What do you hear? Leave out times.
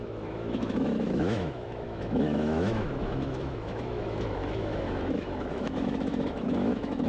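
Enduro dirt bike engine under hard riding, revving up and dropping back again and again as the throttle is opened and closed, with a few sharp dips in pitch.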